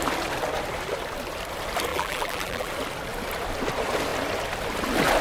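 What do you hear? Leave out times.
Sea waves breaking and washing up the shore.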